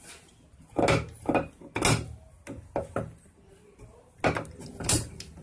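Metal parts of a Whirlpool washing machine transmission clacking and knocking as the rack is worked left and right against the pinion gear to seat it: about eight short, irregular clacks, the loudest about one, two and five seconds in.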